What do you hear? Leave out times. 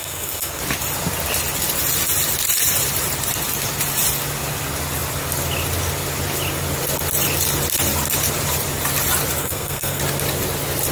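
Dry reeds and grass crackling and rustling close by in scattered sharp clicks as a person pushes through the brush.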